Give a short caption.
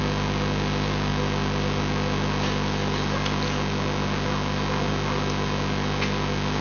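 A steady low hum made of several even tones that does not change.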